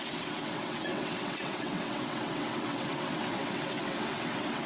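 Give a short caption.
Leafy greens stir-frying in a wok over a gas burner: a steady sizzle that swells louder several times, with a few sharp clicks of chopsticks against the pan and a steady low hum underneath.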